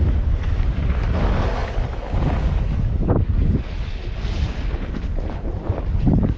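Wind buffeting an action camera's microphone during a downhill ski run, a steady low rumble. The hiss of skis scraping over packed snow swells during turns, loudest about four seconds in.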